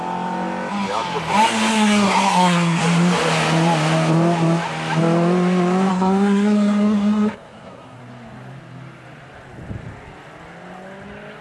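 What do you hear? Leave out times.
Renault Clio race car's engine held at high revs as it drives hard through bends.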